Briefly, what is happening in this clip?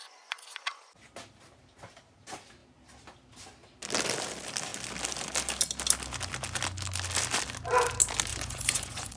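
A metal spoon scrapes and clicks against a stainless steel mixing bowl as cookie dough is stirred.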